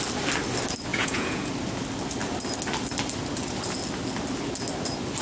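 A Portuguese water dog moving about close by: scattered light clicks and rustles.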